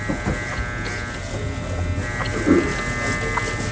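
Electric hair clippers buzzing faintly and steadily during a haircut.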